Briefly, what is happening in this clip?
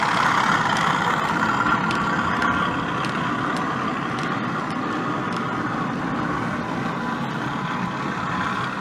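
OO gauge model diesel locomotives with DCC sound running, their sound decoders playing diesel engine sound through small onboard speakers, with faint clicking of wheels on the track.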